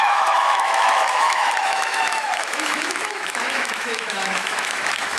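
Audience applauding: many hands clapping.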